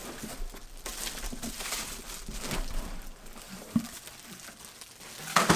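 Packaging being handled: rustling and scraping as boxes and packing material are shifted by hand, with a knock about three and a half seconds in and a louder bump near the end.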